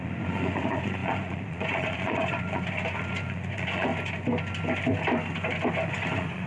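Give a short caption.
Dump truck reversing, its backup alarm beeping steadily over the running engine.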